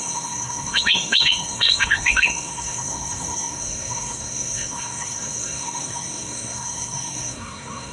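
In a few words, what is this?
bulbul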